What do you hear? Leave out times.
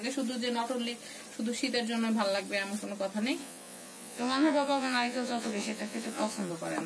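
A wooden spatula stirring and scraping grated coconut in a nonstick frying pan, under a woman talking for most of the time.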